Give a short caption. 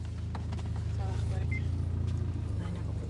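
Low, steady hum of a car running, heard from inside the cabin. Several short, high blips sound at intervals over it.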